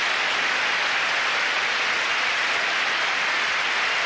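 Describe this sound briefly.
A large audience applauding, loud and steady dense clapping.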